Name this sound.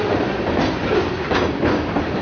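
freight train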